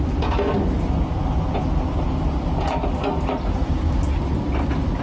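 Metal spit of a gas-fired rotisserie clicking and knocking as it is fitted into the drum's mount, a couple of sharp clicks about half a second in and a few more around three seconds, over a steady hiss.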